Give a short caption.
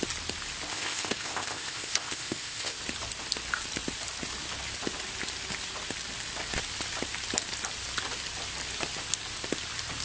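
Steady rain.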